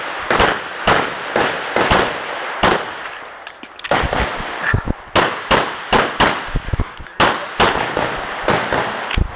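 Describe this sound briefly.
Rapid pistol fire from a .45 ACP 1911 single-stack pistol shooting a practical-shooting stage, the shots mostly in quick pairs with a few short gaps between strings.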